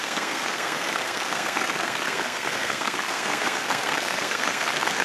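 Steady moderate rain falling on a paddy field: an even hiss of drops with no thunder or other events.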